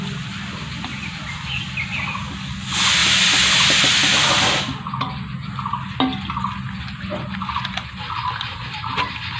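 A steady rushing hiss, like gushing water, lasts about two seconds near the middle and then stops sharply. Around it are small handling clicks from a steel plate and bowl as fish is rubbed with turmeric, one sharp clink a little after the middle, and faint repeated chirps.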